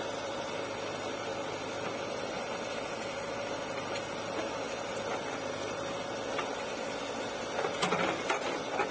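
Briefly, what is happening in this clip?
JCB 3DX backhoe loader's diesel engine running steadily under hydraulic load while the backhoe digs and dumps soil. Scattered short knocks and clanks from the working arm and bucket.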